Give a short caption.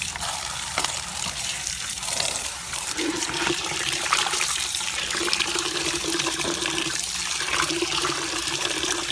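Tap water running steadily and splashing onto a plastic colander and into a bucket as chopped greens are rinsed by hand.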